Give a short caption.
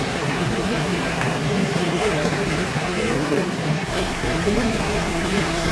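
A large herd of wildebeest calling all at once, many short overlapping calls, over the steady rush and splash of river water churned by the swimming animals.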